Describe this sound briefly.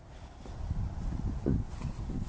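Strong gusting wind buffeting the microphone.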